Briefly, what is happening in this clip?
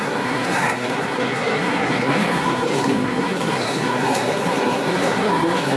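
Wood shredder running steadily under load, its motor droning as the cutters crush and splinter logs and stumps, with scattered sharp cracks of breaking wood.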